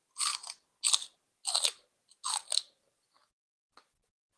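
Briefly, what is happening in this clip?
Raw celery stalk crunched between the teeth.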